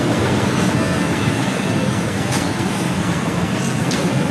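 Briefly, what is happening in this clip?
Steady low rumble of a vehicle on the move, with a few light clicks scattered through it.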